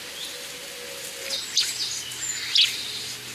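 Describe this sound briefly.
Fly line and rod swishing through the air during false casts.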